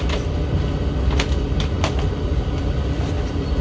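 Steady low hum with a few faint, short ticks and rustles as a hank of yarn with a paper tag is twisted by hand.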